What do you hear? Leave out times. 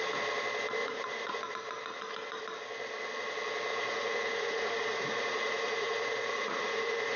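Electric stand mixer running steadily with a constant motor hum as it mixes bread dough.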